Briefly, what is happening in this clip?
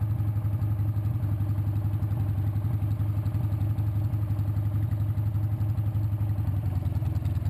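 Motorcycle engine running at a low, steady pace, a deep even drone heard from on the bike as it rolls slowly along.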